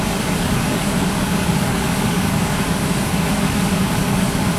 School terrain, Zoetermeer
Fan on soundwalk
Zoetermeer, The Netherlands, 13 October 2010, 17:20